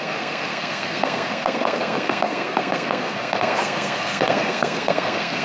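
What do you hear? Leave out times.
Fireworks display: aerial shells bursting, with many sharp bangs and crackling pops at irregular intervals, coming in clusters.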